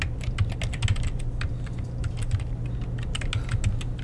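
Typing on a computer keyboard: an irregular run of keystroke clicks as a line of code is entered.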